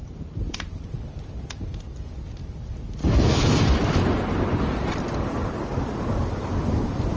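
Thunderstorm: a low rumble with a few sharp crackles, then a sudden loud thunderclap a little over two and a half seconds in that rolls on and slowly dies away.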